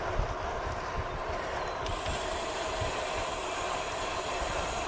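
Wind buffeting the microphone of a handlebar-mounted GoPro on a road bike riding at about 20 mph, over a steady rush of tyres on tarmac. The hiss brightens about two seconds in.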